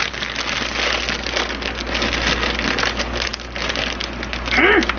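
Thin plastic bag of mini sweet peppers crinkling and rustling as it is handled and opened, a dense, irregular crackle.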